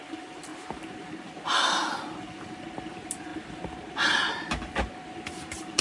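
A woman's two short, breathy laughs, about two seconds apart, followed by a few small clicks and knocks, over a faint steady hum.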